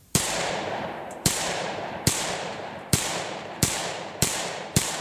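Compensated Glock 31C pistol in .357 SIG fired seven times at a steady, unhurried pace, each shot trailing a long echo.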